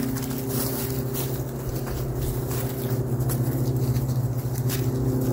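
Scattered light rustles and crackles of feet moving through dry fallen leaves and grass, over a steady low hum.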